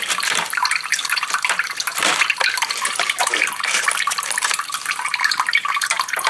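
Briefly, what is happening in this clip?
Water trickling and dripping steadily as the electric water heater's tank drains, with two sharp clicks from a screwdriver on the heating element's terminal screws.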